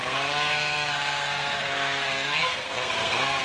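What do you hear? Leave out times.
Homemade engine-driven circular sawmill ripping a log into boards. The engine runs loud and continuous, its pitch dipping and recovering again and again as the blade takes the load of the cut.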